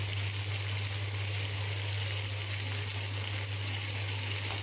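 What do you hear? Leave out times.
Sliced onions, garlic and green chillies sizzling in hot oil in a metal kadai, with a few light scrapes of a slotted ladle stirring them. A steady low hum runs underneath.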